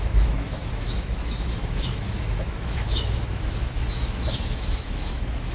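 Small songbirds chirping, scattered short high calls about two a second, over a steady low rumble that swells briefly just after the start.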